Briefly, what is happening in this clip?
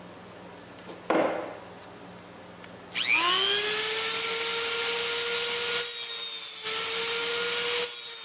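Two short scrapes of a small hand file on the steel plier jaw.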